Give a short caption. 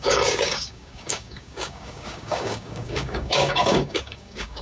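A person chewing and crunching food close to the microphone, with a run of short, crisp crunching bites.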